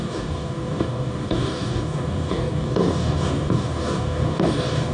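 Pen tapping and scratching on an interactive whiteboard as numbers are written, with a series of light taps, the sharpest about every second and a half.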